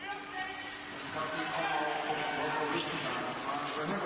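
A man's voice giving live race commentary, rising in level about a second in.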